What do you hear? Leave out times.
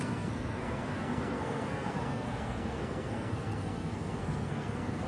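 Road traffic: cars driving past steadily.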